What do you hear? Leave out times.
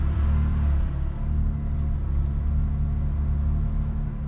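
1973.5 Porsche 911T's air-cooled flat-six idling steadily on a slightly raised hand throttle while cold, heard from inside the cabin.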